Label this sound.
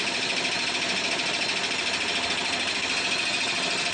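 quad engine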